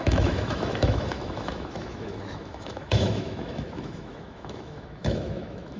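A handball thudding on the sports hall floor and into players' hands during passing play: four separate thumps with a hall echo, the loudest about three seconds in.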